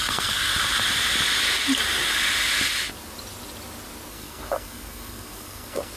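Coca-Cola poured from a can into a glass mug: a fizzing hiss with small splashes and clicks for about three seconds that stops suddenly. Then a couple of soft gulps as the cola is drunk.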